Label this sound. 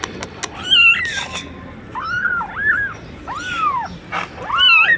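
kitten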